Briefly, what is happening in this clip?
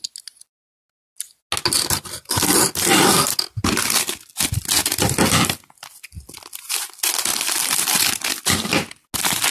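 Plastic and paper packaging crinkling and tearing as it is handled and opened.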